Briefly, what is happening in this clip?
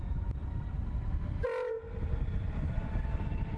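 NSB Class 72 electric multiple unit running along the platform close by: steady wheel and running rumble with a faint electric whine.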